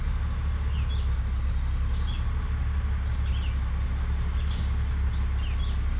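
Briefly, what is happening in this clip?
Steady low rumble of a heavy dump truck's diesel engine, with songbirds chirping repeatedly over it.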